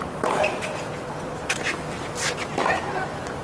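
Tennis ball struck by rackets and bouncing on a hard court during a rally: a handful of sharp pops, irregularly spaced, over a low crowd hum.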